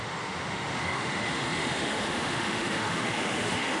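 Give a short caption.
Jet engines of a Southwest Boeing 737-800 (CFM56-7B turbofans) running, a steady roar with a faint whine that grows steadily louder.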